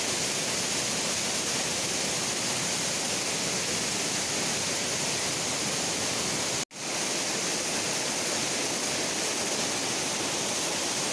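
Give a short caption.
Steady rush of a rocky river running over stones.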